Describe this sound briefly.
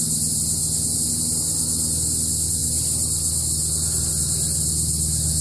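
Steady low electrical hum with a constant high hiss over it.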